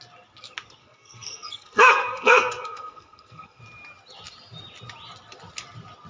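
A dog barking twice, about half a second apart, around two seconds in.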